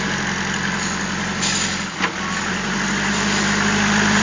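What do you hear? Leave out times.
JCB backhoe loader's diesel engine working under load, revving up and dropping back several times as the loader bucket digs into and lifts crushed stone.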